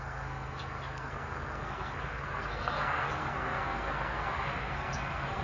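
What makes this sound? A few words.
bird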